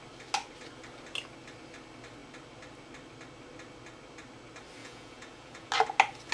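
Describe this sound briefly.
Scattered sharp clicks and taps, some in quick clusters, over a faint steady hum.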